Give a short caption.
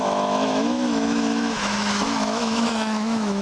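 Rally car engines at full throttle, the engine pitch rising and falling with gear changes and lifts.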